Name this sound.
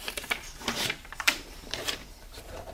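LEGO bricks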